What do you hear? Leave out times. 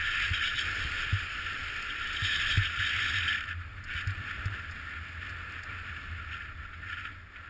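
Snow hissing and scraping under a rider's edges on a fast descent, swelling and easing as the turns change, with frequent low thumps of wind buffeting the microphone.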